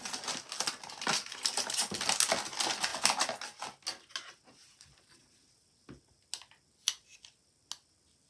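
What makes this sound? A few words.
plastic packaging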